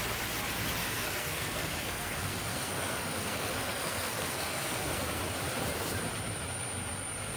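A vehicle driving through a shallow stream: a steady rush of water splashing up against the wheels, with a low engine rumble underneath.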